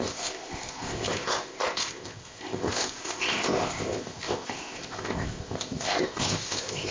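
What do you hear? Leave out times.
Irregular scuffs, scrapes and sharp knocks of people clambering over rock, with shoes on stone and rustling handling noise.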